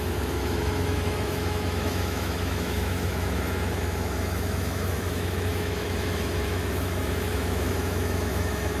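Kubota ER470 Dynamax Revo combine harvester's diesel engine running steadily under working load, a deep even drone with a steady hum above it.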